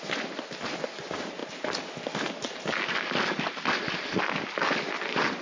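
Footsteps of people walking along a hiking trail, irregular steps about two a second.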